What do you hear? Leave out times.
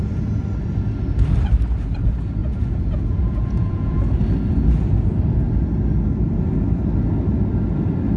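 Cabin noise of a Boeing 737-800 on final approach: a steady rumble of engines and airflow with a faint whine from its CFM56 engines, which falls away a little before touchdown.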